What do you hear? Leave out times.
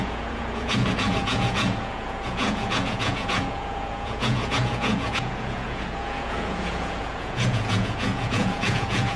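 Lemon rubbed up and down a stainless steel flat grater to grate off the zest.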